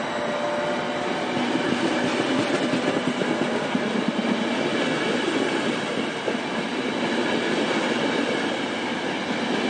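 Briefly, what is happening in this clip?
A rake of Italian Intercity passenger coaches rolling past close by: a steady rush and rumble of wheels on rail.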